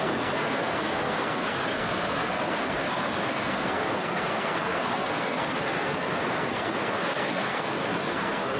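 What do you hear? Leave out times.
River water rushing over rapids, a steady, even rush.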